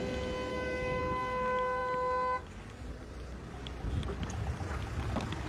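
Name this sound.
car horn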